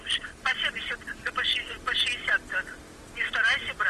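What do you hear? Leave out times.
A person's voice at the far end of a phone call, heard thin and faint through the telephone, talking in short phrases.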